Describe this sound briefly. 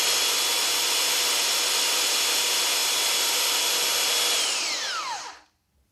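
A Holz-Her electric hand belt sander, mounted on legs as a bench sander, runs with a steady motor whine.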